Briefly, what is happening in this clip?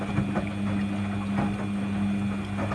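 Samsung washing machine running a heavy 60 °C wash: a steady motor hum as the drum turns, over a noisy churning of the load.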